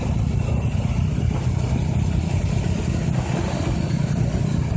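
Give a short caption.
Honda C70 motorcycles' small single-cylinder four-stroke engines running steadily while riding along a wet road, a continuous low drone.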